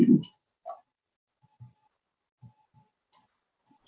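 Computer mouse clicking: one short, sharp click about three seconds in, otherwise near silence.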